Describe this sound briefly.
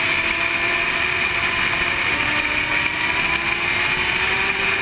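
Sport motorcycle's engine running hard on track.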